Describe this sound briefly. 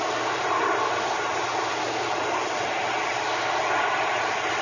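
Pet grooming blow dryer blowing steadily through its nozzle into a wet Pomeranian's thick coat: an even rush of air over a low, steady motor hum.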